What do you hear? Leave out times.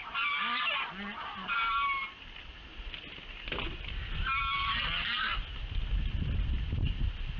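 A flock of white domestic geese honking loudly.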